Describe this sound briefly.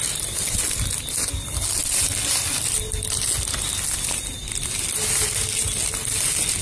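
Thin plastic packaging crinkling and rustling in irregular bursts as a boxed device is slid out of its frosted plastic protective sleeve.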